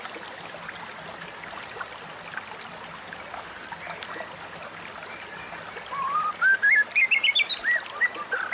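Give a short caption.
White-rumped shama singing: phrases of rapid, clear whistled notes and sweeping rising and falling glides.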